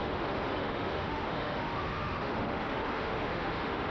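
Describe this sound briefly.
Onboard audio from a RunCam Split Mini's built-in microphone on a 5-inch FPV racing quadcopter in flight: a loud, even rush of propeller wash and wind on the microphone, with the motors' faint whine gliding up and down as the throttle changes.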